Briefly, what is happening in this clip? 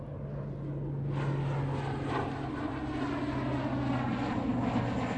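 An aircraft flying past.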